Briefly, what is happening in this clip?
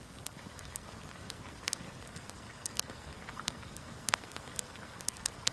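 Chips cooking in a pot over a campfire: a steady bubbling hiss with frequent sharp pops and crackles.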